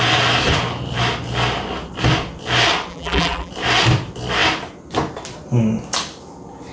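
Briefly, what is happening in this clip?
Corded electric drill driving a screw through a caster's mounting plate into wood.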